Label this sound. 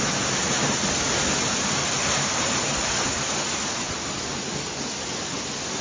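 waterfall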